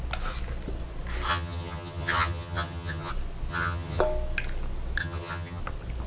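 Wet, sticky squishing of cold buckwheat noodles thickly coated in spicy gochujang sauce, worked with wooden chopsticks in a steel bowl and chewed, with scattered small clicks and a brief squeak about four seconds in.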